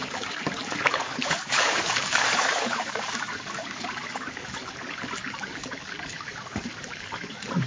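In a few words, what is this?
water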